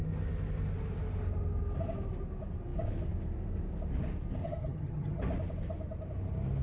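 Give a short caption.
Interior of a Metroline London bus (VPL602) on the move: the diesel engine and road noise rumble steadily, with the engine note shifting as it drives. Short rattles from loose interior fittings come and go.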